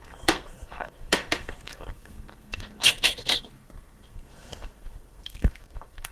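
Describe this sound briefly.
Close-miked chewing of a mouthful of biryani and meat curry.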